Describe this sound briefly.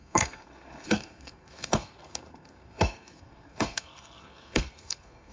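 A small axe chopping into a dry spruce pole.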